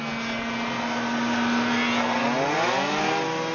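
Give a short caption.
Several tuned two-stroke racing scooters running hard around a tight circuit, their engine notes overlapping and rising and falling over and over as they brake for corners and accelerate out.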